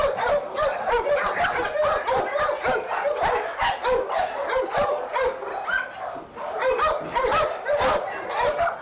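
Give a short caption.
Several kennelled American Pit Bull Terriers barking and yipping at once, a continuous overlapping chorus with no pause.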